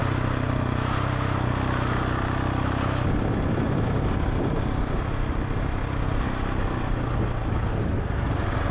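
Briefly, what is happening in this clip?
Adventure motorcycle engine running steadily while riding a gravel track, with wind and road noise.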